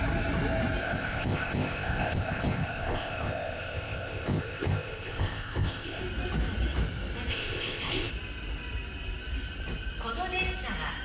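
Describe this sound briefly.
A JR East E233 series 0 electric train pulling into a station.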